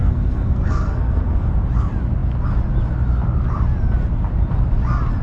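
Several bird calls at intervals, over a steady low rumble.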